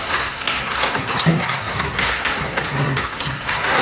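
Large sheets of paper rustling and scraping as hands slide over them, smoothing and pressing down a long fold, in a run of short swishes.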